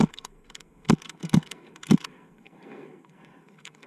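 Sharp cracks and clicks from an airsoft skirmish: about a dozen in the first two and a half seconds, four of them loud, then a few faint ticks near the end.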